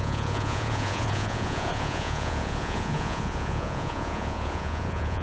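Small motorboat's engine running steadily at a low pitch.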